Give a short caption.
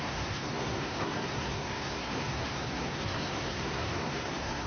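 Waterfall pouring down a rock face into a pool below: a steady, unbroken rush of falling water.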